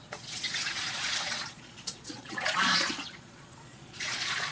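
Water poured from a metal bowl into an aluminium cooking pot, splashing onto the pot's bottom in three separate pours of about a second each.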